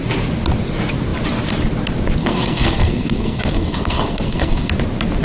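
Irregular clicks and taps of a stylus striking and sliding on a tablet screen while drawing, a few a second, with a sharper tap about half a second in.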